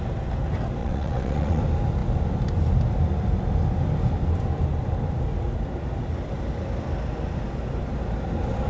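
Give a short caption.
Car being driven along a street.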